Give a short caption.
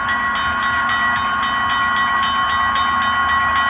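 HO-scale model freight train rolling past a grade crossing: the cars' wheels run on the track under a steady metallic ringing from the crossing bell.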